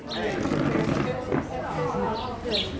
Marzilibad, Kaffee mit Badgeplauder
Marzilibad, Bern, Kaffee, Gelato für Kinder, Geplauder über kaltes Wasser der Aare
26 June, ~17:00